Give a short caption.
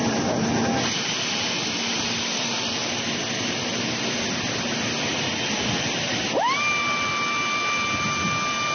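Gison GPD-231 pneumatic drilling machine with compressed air hissing.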